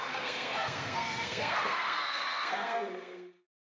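Indoor volleyball rally: the ball struck with sharp hits amid shouting and cheering from the players and crowd, cutting off suddenly near the end.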